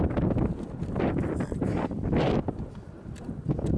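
Wind buffeting the microphone: a low, uneven rushing noise that swells and eases, dropping back briefly about three seconds in.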